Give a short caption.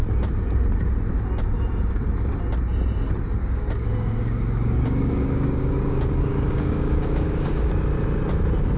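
Adventure motorcycle engine running while riding a loose gravel road, under a hiss of wind and tyre noise with scattered clicks.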